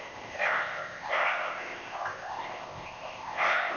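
A dog barking three times during an agility run, short loud barks about a second in and near the end, over background chatter of voices.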